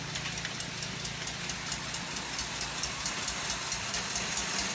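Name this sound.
locomotive engine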